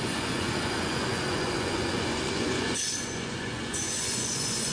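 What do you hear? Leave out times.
Class 390 Pendolino electric train pulling away from a station and running past, its wheels running loudly on the rails.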